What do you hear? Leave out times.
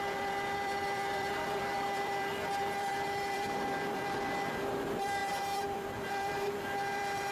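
2.2 kW water-cooled CNC router spindle running at speed with a steady high whine, its small cutter engraving an aluminium plate, with a rough cutting noise under the whine.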